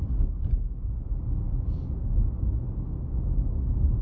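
A car driving slowly over rough pavement, heard from inside the cabin as a steady low rumble of engine and tyres, with a brief soft hiss about two seconds in.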